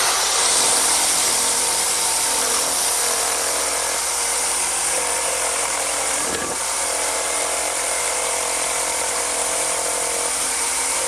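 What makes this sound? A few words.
jigsaw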